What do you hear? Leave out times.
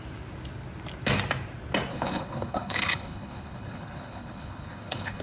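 A metal spoon stirring soy sauce into stock in a stainless steel wok.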